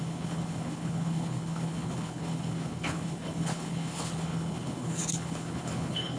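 Steady low room hum with a few faint ticks and one sharp click about five seconds in.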